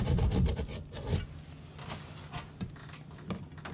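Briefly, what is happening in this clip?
Hand saw cutting through drywall, rasping strokes in several bursts with quieter pauses between.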